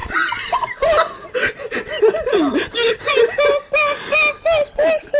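A person laughing in a long run of short, high-pitched laughs, falling into an even rhythm of about two to three a second.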